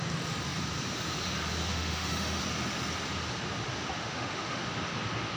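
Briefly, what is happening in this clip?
Steady low rumble and hiss of distant traffic and engines.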